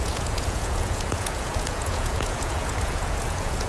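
Wood campfire burning with a steady soft hiss and a few sharp crackling pops, the loudest about one and a half seconds in and again near two and a half seconds.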